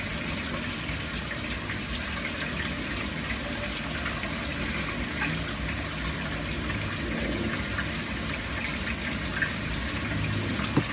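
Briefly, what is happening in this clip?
Shower water running steadily, a constant even hiss of spray.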